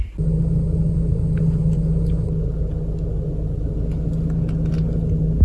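A steady low mechanical hum and rumble with one constant low tone, starting suddenly just after the beginning and running evenly, with a single thump near the end.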